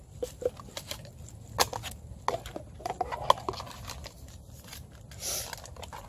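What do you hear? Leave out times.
Hands handling a paper packet and small gear: irregular small clicks and crinkling rustles.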